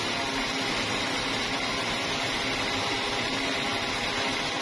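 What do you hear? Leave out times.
Vertical band sawmill cutting lengthwise through a large teak log: the blade runs through the wood with a steady, even whine over a hiss of sawing.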